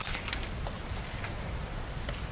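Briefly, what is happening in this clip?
Knife blade shaving and scraping a dry reed in short, irregular strokes, faint and scratchy, as the nib of a reed calligraphy pen (qalam) is hollowed out to a rounded shape.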